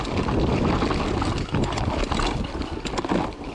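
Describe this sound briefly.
Wind buffeting a GoPro's microphone on a mountain bike descending dirt singletrack, mixed with the rumble of the tyres over the dirt and short clacks and rattles of the bike over bumps.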